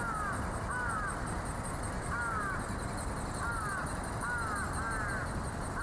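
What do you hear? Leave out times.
Electric ornithopter in flight.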